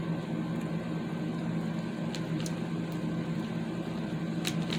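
Steady low hum from a running room appliance, with a few light clicks in the middle and a short cluster of clicks and crackles near the end.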